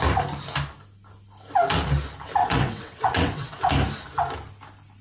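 Hand plunger pump of a Parkside garden pressure sprayer being worked up and down, one short stroke sound about every half second, pressurising the tank. The strokes pause briefly about a second in and stop near the end.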